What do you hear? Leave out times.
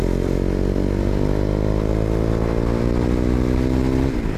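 KTM Duke 390's single-cylinder engine pulling hard under throttle, its pitch rising steadily as the bike accelerates.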